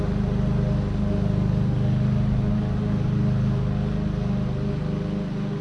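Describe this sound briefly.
Honda self-propelled walk-behind lawn mower's four-stroke engine running steadily under load while mulching grass.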